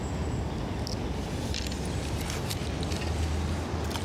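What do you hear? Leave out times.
Steady low rumble of outdoor background noise, with a few faint, scattered clicks.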